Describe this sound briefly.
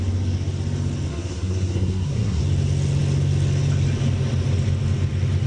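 GEK-class diesel-electric locomotive hauling a passenger train.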